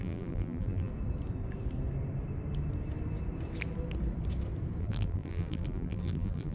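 Small scattered wet clicks of a cat licking a paste treat and chewing dry kibble, over a steady low rumble.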